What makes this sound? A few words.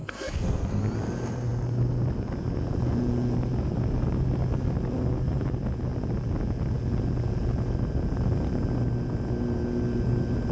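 model airplane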